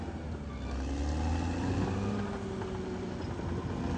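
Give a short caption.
Caterpillar D6R XL bulldozer's diesel engine running hard.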